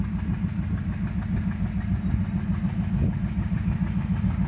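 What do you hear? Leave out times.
Diesel locomotive of an Indian Railways express chugging as it pulls away from a station.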